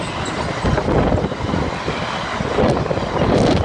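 A freight train's wagons passing at speed close by: a loud rushing rumble, with wheels clattering on the track in a few sharp knocks.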